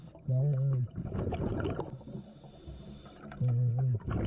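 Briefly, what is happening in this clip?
Scuba regulator breathing heard through an underwater camera: a hissing inhale.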